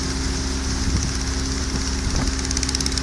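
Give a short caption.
Boat engine running steadily.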